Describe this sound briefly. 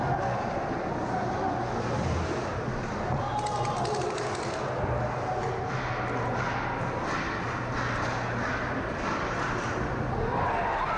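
Ice hockey game sound in an arena: steady crowd chatter with repeated sharp knocks from sticks, the puck and players hitting the boards.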